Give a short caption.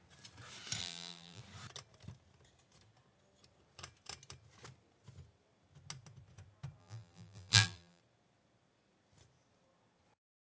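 Metal handling noise from a braided stainless gas hose and burner being fitted into a steel folding stove: quiet scraping and rubbing on and off, with many small clicks.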